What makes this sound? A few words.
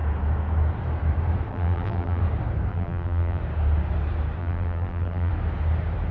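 engine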